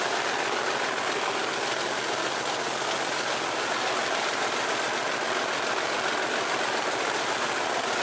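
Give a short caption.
Class 37 diesel locomotive's English Electric V12 engine working hard at the head of the train, heard from a carriage window together with steady rail and wheel noise.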